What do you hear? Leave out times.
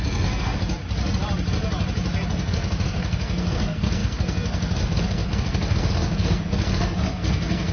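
Engine of a 4x4 drag-racing VW Gol running at idle in a steady, loud beat.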